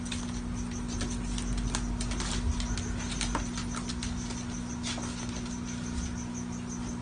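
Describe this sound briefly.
Savannah monitor lizards' claws clicking and scraping on a hardwood floor as they walk, faint scattered taps over a steady low hum.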